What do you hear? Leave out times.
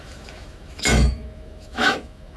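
Belt grinder grinding a steel knife blank.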